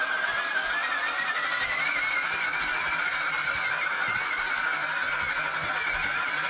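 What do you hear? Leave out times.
Whine of the electric drive in scale RC crawler trucks, Castle Creations 1406 sensored brushless motors and geartrains, as they drive through wet sand.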